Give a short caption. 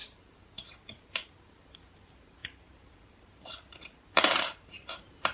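Small plastic LEGO pieces clicking and clattering as they are picked from a pile on a table and handled: irregular sharp clicks.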